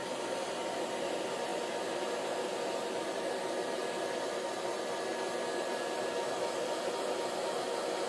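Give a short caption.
Handheld hair dryer blowing on its cool setting, aimed at freshly applied gel on a wig's lace front to make it tacky.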